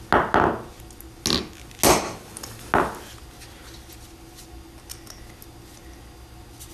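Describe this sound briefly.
A 3-pound hammer striking a hardened-steel punch held against a steel bike-lock body: dozens of sharp metal-on-metal blows, each ringing briefly. The punch is being driven in beside the shackle to force the lock open.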